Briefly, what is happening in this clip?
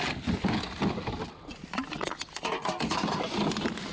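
Hands rummaging through a recycling bin: plastic bags and clear plastic clamshell packaging crinkling and crackling, with aluminium drink cans clinking as they are picked out. The crackling runs densely.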